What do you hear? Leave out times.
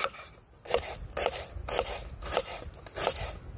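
Chef's knife chopping diced onion on a wooden log-slice board.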